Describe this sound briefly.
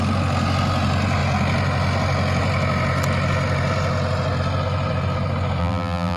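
Tractor diesel engine running steadily under load while pulling a rotary tiller through dry soil.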